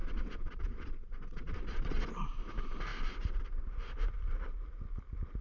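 Footsteps and rustling on dry corn stubble and loose dirt, an irregular crunching, over wind buffeting the microphone as a steady low rumble.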